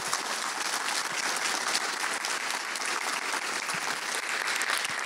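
Audience applauding, a dense steady clapping that cuts off suddenly near the end.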